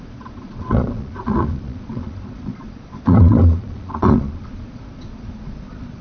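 Handling knocks and thuds as the top cowling of an outboard motor is carried off and set down on the boat deck. There are a few dull bumps early on, then a loud sharp knock about three seconds in, and a smaller one a second later.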